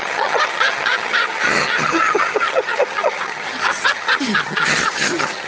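Several people laughing hard together, with short overlapping peals of laughter over the murmur of an audience.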